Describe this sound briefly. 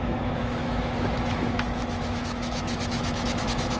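Cloth rubbing and scraping over the edge of a moldy 2-inch quad videotape pack as the mold is wiped off.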